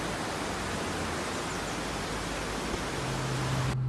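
Steady rushing noise of sea surf breaking over rocks, cutting off abruptly near the end. Shortly before the cut, the low steady hum of the Mercedes-AMG A45's turbocharged four-cylinder engine comes in and carries on alone.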